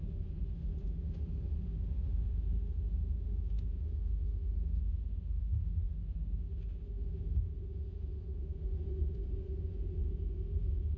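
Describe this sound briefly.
Airliner cabin noise: a steady low rumble from the jet engines and airflow.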